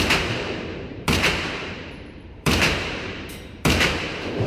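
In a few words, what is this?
gunshot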